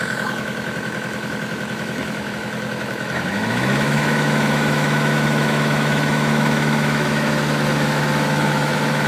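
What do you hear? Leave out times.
Kubota compact tractor's diesel engine running.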